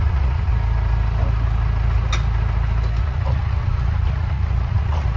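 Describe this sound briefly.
Tractor's diesel engine running steadily, driving the hydraulics of a Metavic forestry trailer's crane as it grabs and lifts a log. A few faint clicks sound over the engine.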